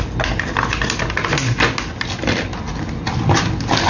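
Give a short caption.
Test-kit pouches and packaging crinkling and rustling in the hands, with small irregular clicks and taps as the pieces are handled and set on the table.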